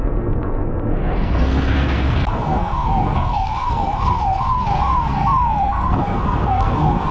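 Siren sounding a fast, repeating falling wail, about two sweeps a second. It starts about two and a half seconds in and stops abruptly at the end, over a steady rumble of wind and road noise that is muffled at first.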